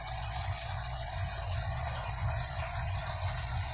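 Chicken pieces frying in an aluminium kadai, a faint steady sizzling hiss.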